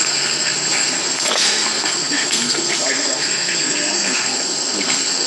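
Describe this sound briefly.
Steady, high-pitched drone of forest insects.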